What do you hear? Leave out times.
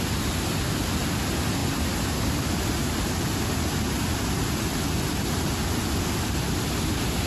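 Shifen Waterfall, a wide, heavy cascade, rushing steadily: a constant loud noise of falling water, deepest in the low rumble.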